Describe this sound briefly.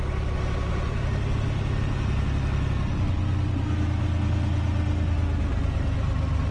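UTB U445 DT 4x4 tractor's four-cylinder diesel engine running under way, heard from inside the cab.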